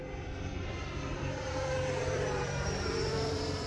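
Electric ducted-fan whine of an E-flite Viper 90mm EDF jet flying past. It swells in the middle and drops slightly in pitch as it passes.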